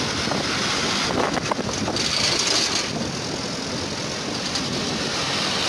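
Steady road and wind noise from a vehicle driving along a highway in truck traffic.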